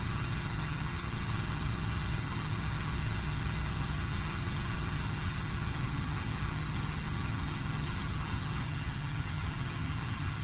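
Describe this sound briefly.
Bajaj Boxer 150's single-cylinder four-stroke engine idling steadily while the carburettor's air screw is turned to set the idle.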